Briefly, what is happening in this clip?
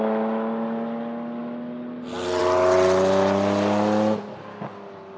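Venturi 400 Trophy's twin-turbo V6 accelerating hard.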